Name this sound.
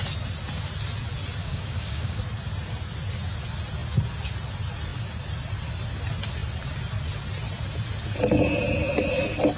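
insects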